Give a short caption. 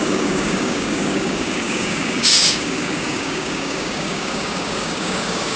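Heavy snow-clearing machinery and trucks running.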